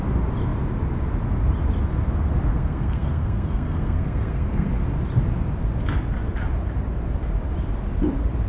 Waldstadt II, Potsdam, Deutschland - Parkplatz
im Hauseingang Saarmunder Str. 60c
Potsdam, Germany, 14 January 2013, 08:15